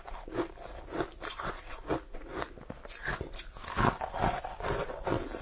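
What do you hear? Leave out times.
A bite into a crunchy sugar-coated sweet pastry.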